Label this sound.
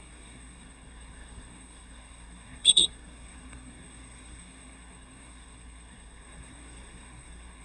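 whistle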